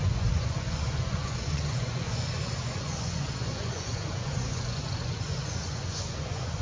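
Steady low outdoor rumble with a faint hiss, and a few faint, short, high chirps now and then.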